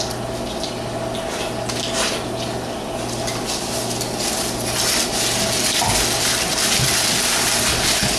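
Aluminium foil crinkling and rustling as a foil-wrapped sandwich is handled, growing busier in the second half, over a steady electrical hum. A single loud thump near the end.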